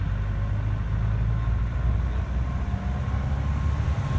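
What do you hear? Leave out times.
Vehicle driving on a rough gravel road.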